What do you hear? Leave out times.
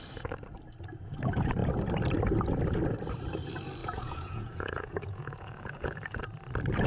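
Scuba diver breathing through a regulator underwater: short hissing inhalations alternate with longer, louder bubbling exhalations, about six or seven breaths at an even pace.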